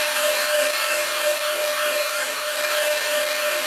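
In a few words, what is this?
power tool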